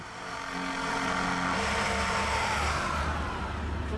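A motor vehicle passing by: its engine and tyre noise swells to a peak about halfway through, then fades away.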